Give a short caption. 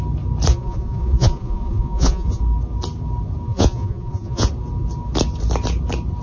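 ASMR hand sounds: hands rubbing and moving quickly close to the microphone.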